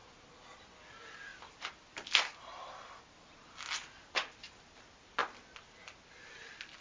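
Hands and sneakers landing and scuffing on a concrete patio during burpees: a string of short, sharp slaps and scrapes, about six in all, a second or two apart.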